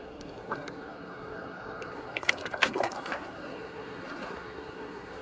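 River water running steadily, with a short burst of sharper sounds about two and a half seconds in.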